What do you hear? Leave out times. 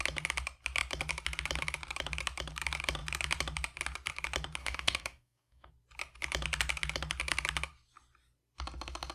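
Continuous typing on a mechanical keyboard fitted with Gateron CJ linear switches: a dense, fast stream of keystrokes, a little on the clackier side.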